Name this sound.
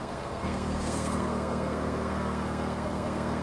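generator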